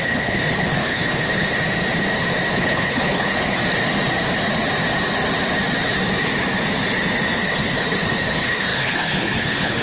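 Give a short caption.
F-16 Fighting Falcon jet engine at ground idle while taxiing: a loud, steady high-pitched whine over constant rushing noise.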